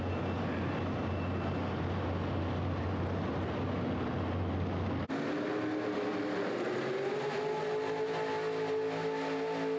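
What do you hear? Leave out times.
A loud, steady low rumble with heavy noise.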